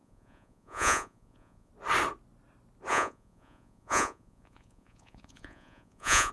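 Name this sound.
blowing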